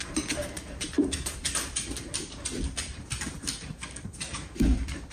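Dog claws clicking and tapping on a wood floor as the dogs walk about, with a couple of soft thumps.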